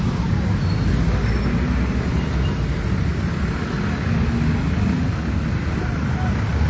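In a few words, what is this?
road traffic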